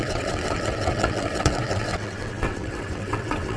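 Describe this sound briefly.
A motor-driven machine running steadily.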